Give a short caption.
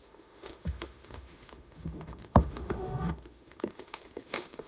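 Plastic shrink-wrap being torn and peeled off an iPad box, crinkling, with scattered clicks and taps of the box being handled.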